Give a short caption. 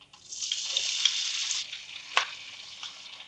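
Cornflour-coated paneer pieces sizzling faintly as they go into hot oil in a frying pan.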